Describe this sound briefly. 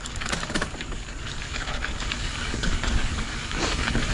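Mountain bike riding over a dirt trail on knobby Michelin Wild Enduro tyres: a steady rush of tyre and wind noise with scattered low thumps from bumps in the trail.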